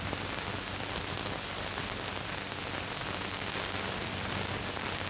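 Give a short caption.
Surface noise of an early-1930s optical film soundtrack.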